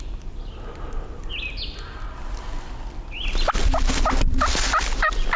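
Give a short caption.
Turkey calling.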